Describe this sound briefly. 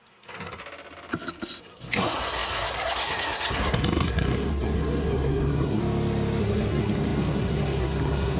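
Case 1816C skid steer's engine being started.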